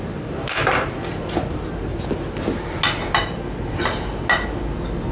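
Steel tools and workpieces knocking against a milling machine's steel vise and table: one sharp metal clink with a short high ring about half a second in, then four or five lighter clinks and taps.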